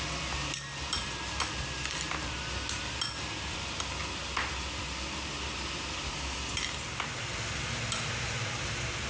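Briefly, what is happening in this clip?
A metal spoon stirring a mashed eggplant mixture in a bowl, clinking and scraping against the bowl with scattered sharp clicks, over a steady low hum.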